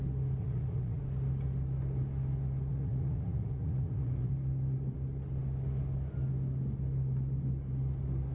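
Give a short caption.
Running noise inside a DB Class 425 electric multiple unit.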